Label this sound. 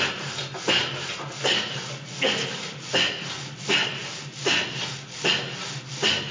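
weight machine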